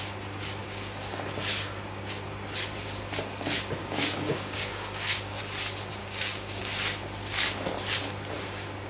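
An ink brush swept across paper in quick strokes while painting grass blades: a run of short swishes, about two a second, over a steady low hum.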